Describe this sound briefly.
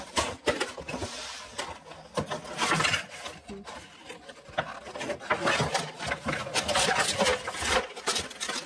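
Cardboard gift box with a clear plastic window being handled and unpacked: irregular rustling, crinkling and light knocks of the packaging as the card insert is pulled out and the box is tipped.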